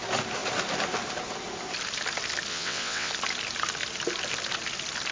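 Chicken deep-frying in hot oil: a dense crackling sizzle of many small pops. It shifts abruptly about two seconds in and again near the end.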